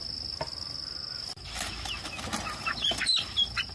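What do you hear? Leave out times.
Chicks peeping loudly and rapidly in distress as they are grabbed by hand from a woven bamboo basket, with wing flapping and rustling of the basket.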